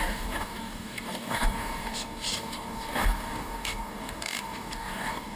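Outboard motor running steadily on a trolling boat, a constant hum. Two sharp knocks of gear against the hull, the louder about three seconds in.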